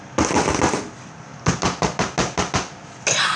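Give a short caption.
Kittens hissing and spitting in short sharp bursts.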